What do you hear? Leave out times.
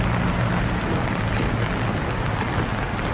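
Steady hiss of winter rain falling.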